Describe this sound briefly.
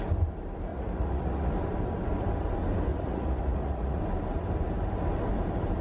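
Steady flight-deck noise of an Airbus A300-600 taxiing on the ground.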